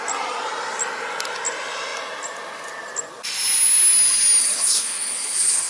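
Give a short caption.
Turbine of a radio-controlled model jet (a 14 kg-thrust Kingtech) running hard as the jet makes fast low passes.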